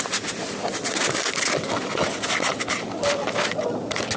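Footsteps crunching on thin snow and icy grit: an irregular run of short, crisp crackles. A few faint waterfowl calls sound in the background.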